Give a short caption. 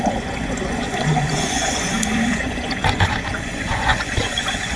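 Underwater sound of a scuba diver breathing through a regulator.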